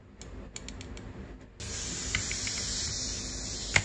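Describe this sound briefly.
Small metal clicks as a clutch holder and socket are fitted to the clutch.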